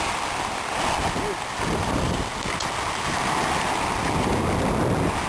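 Outdoor seaside noise of wind and sea, with faint voices and two sharp clicks a little before halfway.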